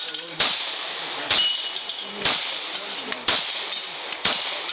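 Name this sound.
handgun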